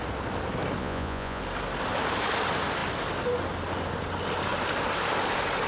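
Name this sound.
waves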